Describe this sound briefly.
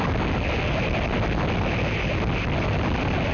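Gusty wind blowing across the nest camera's microphone: a steady, loud rush of noise with a deep rumble underneath.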